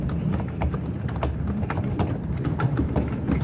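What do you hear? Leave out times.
O gauge model goods train running along the track, a steady low rumble with many light, irregular clicks as the wheels pass over rail joints and points.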